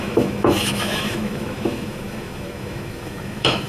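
Wooden spoon stirring thick bean curry in a stainless steel pot, a faint scraping with two light knocks less than a second in and another knock near the end.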